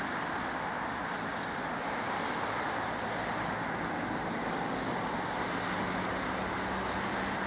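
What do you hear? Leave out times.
Steady outdoor background rush of wind and distant traffic or surf, slowly getting a little louder.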